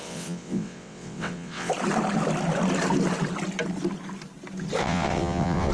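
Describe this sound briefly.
Canoe paddling.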